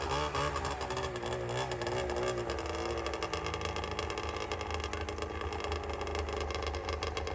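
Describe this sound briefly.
Polaris RMK snowmobile's two-stroke engine running.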